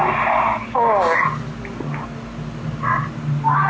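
Wordless vocal sounds from people on a video call, heard through a phone's speaker: a drawn-out pitched sound, then a short falling cry about half a second in, and two brief vocal sounds near the end.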